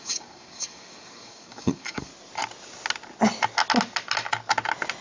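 A quiet run of small clicks and taps, a few scattered early on and a quick cluster between about three and four and a half seconds in.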